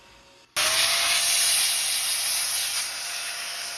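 XPOWER electric air duster switched on about three-quarters of a second in: a steady rush of air with a motor whine that climbs quickly to pitch and then holds, blowing dust off a graphics card.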